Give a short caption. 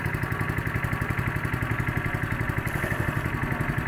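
Honda GX200 single-cylinder four-stroke petrol engine running steadily on a longtail outboard shaft, pushing the boat along, with an even throb.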